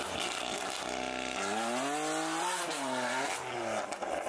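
BMW F80 M3's twin-turbo inline-six revving: the pitch climbs for about a second, falls back, climbs briefly again and drops away.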